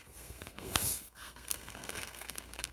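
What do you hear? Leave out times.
Plastic wrapping crinkling and rustling in irregular bursts, with a few light clicks and knocks from handling the pot.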